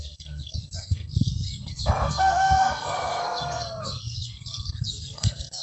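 A rooster crows once, starting about two seconds in: one call lasting about two seconds that drops in pitch at the end. Small birds chirp steadily throughout.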